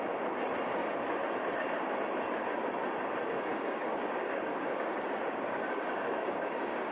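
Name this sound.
freight train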